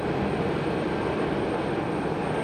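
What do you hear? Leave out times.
Steady jet aircraft noise on the apron.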